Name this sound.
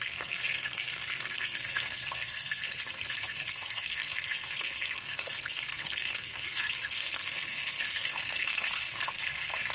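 frying fish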